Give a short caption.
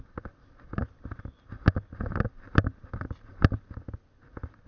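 Walking noise: rustling and irregular knocks from footsteps and the handled camera and leash while a dog is walked on a leash along a concrete sidewalk.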